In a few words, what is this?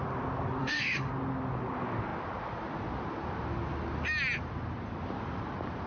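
crow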